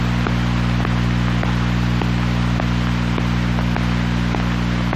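Steady electrical hum with a faint hiss and a sharp click repeating evenly a little under twice a second: the background noise of an old film's optical soundtrack with no narration.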